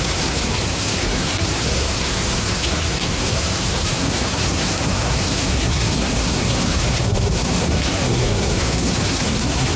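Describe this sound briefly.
Steady rain falling through a thunderstorm, with scattered drop ticks.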